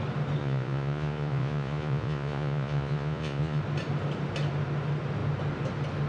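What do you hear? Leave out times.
Biosafety cabinet's blower fan running with a steady low hum and an even rush of airflow, with a few faint clicks.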